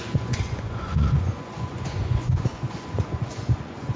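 Soft, irregular low thuds and light rustling of a person moving about, footsteps and clothing, with a faint steady hum behind them.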